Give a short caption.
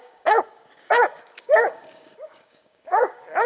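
Treeing Walker Coonhound barking treed at the base of a tree.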